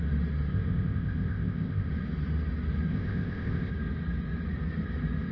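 Suzuki Bandit 1200's inline-four engine running steadily while riding at cruising speed, under a heavy low rush of wind on the microphone. A faint whine in the engine note creeps up slightly near the end.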